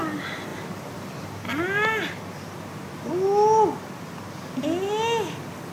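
A baby giving short whiny cries, three in a row about a second and a half apart, each rising then falling in pitch.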